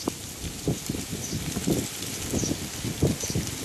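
Irregular low rustling and bumping on the microphone, like wind buffeting or handling, with a few faint, short high calls from thrushes.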